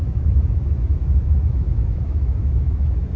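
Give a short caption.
Steady low rumble of a moving vehicle heard from inside it.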